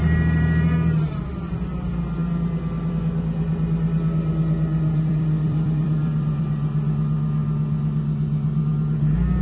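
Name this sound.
forklift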